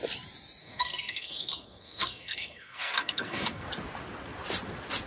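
Short straw hand broom swept in quick, irregular strokes over a carpet, brushing dirt into a metal dustpan: a dry, scratchy swishing.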